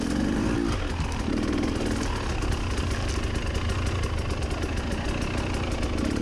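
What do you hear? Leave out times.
Husqvarna TE 300i two-stroke enduro motorcycle ridden on a trail.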